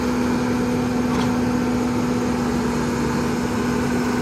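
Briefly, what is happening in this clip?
John Deere 5830 self-propelled forage harvester running.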